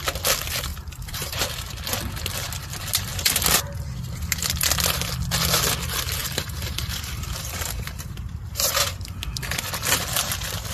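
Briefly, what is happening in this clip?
Plastic zip-top bag and aluminium foil crinkling and rustling as they are handled and opened, with many irregular sharp crackles.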